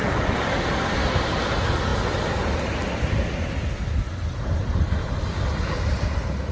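Wind buffeting the microphone, with surf washing onto the beach. The hiss eases off about halfway through.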